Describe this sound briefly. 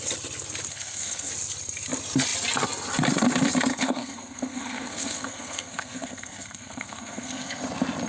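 Crabs being scooped by hand out of a water-filled steel bowl sunk in mud: irregular splashing and scraping over a steady high hiss.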